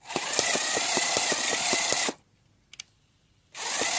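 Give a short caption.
Homemade RC car's drive motor and gears whirring in bursts as the throttle is applied and released.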